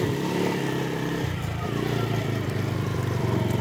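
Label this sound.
ATV engine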